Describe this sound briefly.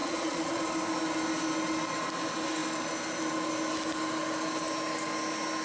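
Boring/milling machine running a large surfacing cutter across a cast-iron Ford Model A cylinder head, taking a resurfacing pass to flatten the warped deck.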